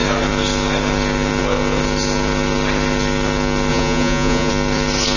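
Steady electrical mains hum with faint room tone, a few faint brief hisses now and then.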